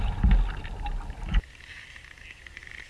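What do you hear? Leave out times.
Underwater rush and churn of water as hatchery cutbow trout pour out of a stocking pipe beneath the ice.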